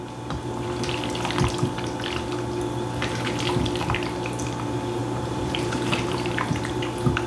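Silicone spatula folding mayonnaise-dressed potato salad in a stainless steel bowl: soft wet squishing with scattered light clicks, gently and unhurried. A steady hum runs underneath.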